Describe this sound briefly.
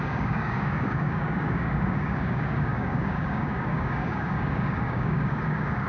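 Steady road and engine noise of a moving car, heard from inside the cabin: an even low rumble with no changes in pace.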